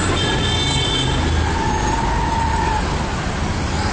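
Road traffic passing: engines of auto-rickshaws, a small truck and motorbikes going by.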